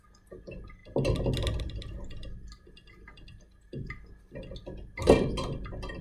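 Laboratory glassware and a metal stand clamp being handled as a distillation apparatus is taken apart: light clinks and knocks, a longer rubbing noise about a second in, and a louder knock near the end.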